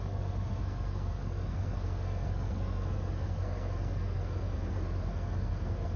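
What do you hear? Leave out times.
Single-engine propeller airplane's piston engine and propeller droning steadily in the cabin on a landing approach.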